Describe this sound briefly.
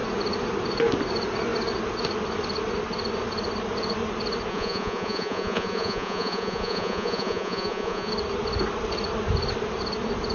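Honeybees buzzing in a steady hum around an opened hive.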